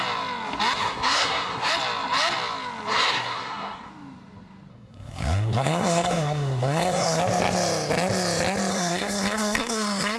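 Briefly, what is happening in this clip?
Supercar engines revved in place, one after another. First a Hennessey Chevrolet Camaro SS V8 is blipped repeatedly, each rev rising and falling quickly.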